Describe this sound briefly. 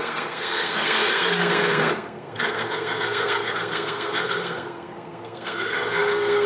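Skew chisel taking peeling cuts across the face of a piece of scrap wood spinning on a lathe, wasting it flat.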